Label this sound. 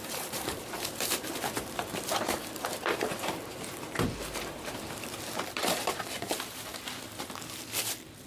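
plastic wrapping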